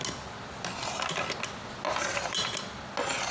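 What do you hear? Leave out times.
Metal spoon scraping and clinking against a plate as fried cashews are pushed off it into a pot.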